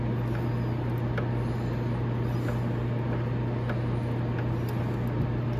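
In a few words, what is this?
bolt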